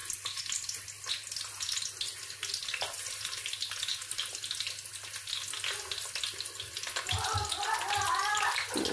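Hot oil in a cooking pan sizzling and crackling steadily as sliced onions are added for frying.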